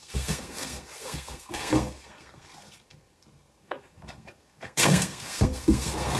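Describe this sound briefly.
Large cardboard PC-case box being opened and handled: irregular scraping, rustling and knocks of cardboard and foam packing.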